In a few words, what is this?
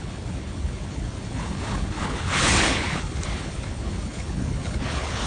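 fur rubbing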